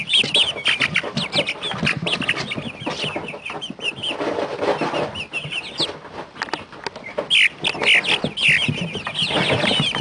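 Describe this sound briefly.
A brooder crowd of 40-day-old chicks peeping and cheeping, with many short high calls overlapping and scattered clicks and rustles.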